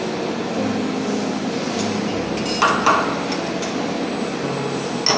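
Small steel pins and an Allen key clinking against a metal machine table, two quick clinks about three seconds in and two more near the end, over a steady workshop hum.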